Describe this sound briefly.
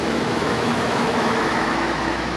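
Vintage Scania-Vabis trucks' diesel engines driving past.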